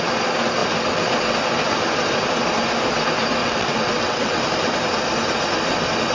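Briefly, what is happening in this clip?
Steady jet engine noise and rushing air of an aircraft in flight, heard on board.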